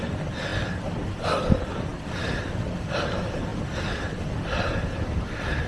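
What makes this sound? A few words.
breathing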